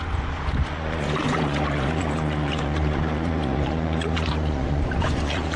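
A motor running steadily at an even pitch, a low hum with no change in speed. Small water splashes and lapping sound close by a few times, around a second in and again near the end.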